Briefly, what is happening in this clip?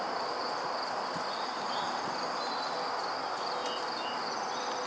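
Outdoor insect chorus with a steady high-pitched drone.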